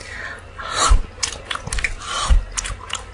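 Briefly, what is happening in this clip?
Dry mouth sounds close to the microphone.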